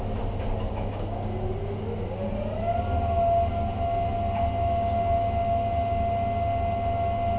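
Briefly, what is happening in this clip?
Electric drives of a ship-to-shore container gantry crane heard from inside the operator's cab: a steady low hum under a high motor whine.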